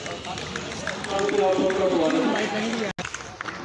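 Indistinct men's voices talking, with light scattered footsteps of people walking; the sound drops out for an instant about three seconds in.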